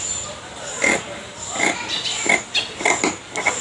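Fabric shears snipping through cotton cloth, a series of short crunchy cuts a half-second or so apart.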